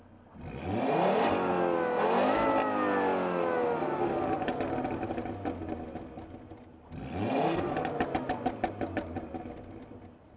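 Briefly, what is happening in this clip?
2012 Volvo S60 T5's 2.5-litre inline-five heard at the tailpipe through its stock exhaust.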